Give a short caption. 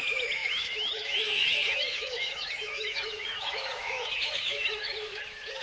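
Frogs croaking in a steady, repeated chorus, with many birds chirping and singing over them throughout.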